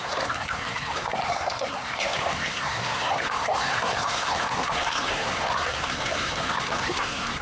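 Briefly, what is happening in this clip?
Shallow stream water trickling and splashing.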